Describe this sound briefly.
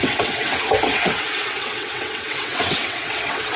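A wooden spatula stirs chicken pieces in a metal pot, knocking and scraping against its sides, over a steady sizzle of the meat frying. The knocks come irregularly.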